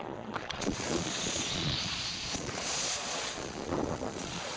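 Small seaside waves washing in over a pebble beach in a steady hiss of foam and surf, with wind buffeting the microphone.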